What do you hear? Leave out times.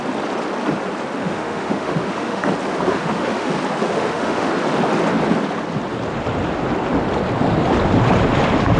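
Rushing water of a small rapid, growing steadily louder as a canoe runs down it, with a few sharp knocks along the way.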